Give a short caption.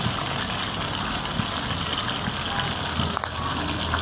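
Steady hissing of food cooking in a pot or pan.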